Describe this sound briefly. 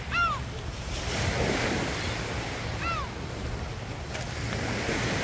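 Small waves washing onto a pebble beach, swelling and ebbing, with wind on the microphone.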